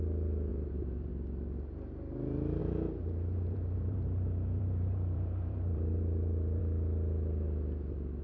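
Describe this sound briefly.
Honda NC750X's 745 cc parallel-twin engine on its stock exhaust, heard onboard while riding.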